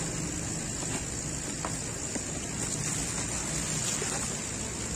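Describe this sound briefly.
A cardboard box being opened by hand, its lid lifted off, with a few faint taps and handling clicks over a steady background rumble and hiss.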